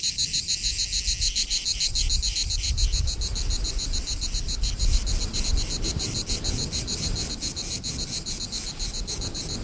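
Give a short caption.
Brief, separate swishes of water and wind around a small boat.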